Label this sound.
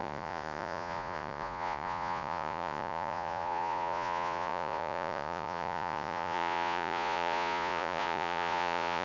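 motorcycle engine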